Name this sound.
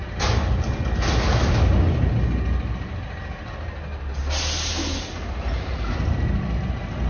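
garbage truck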